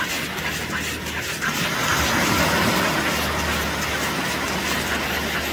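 Small sea waves breaking and washing up a sandy beach, a steady rush that swells about two seconds in, over a steady low hum.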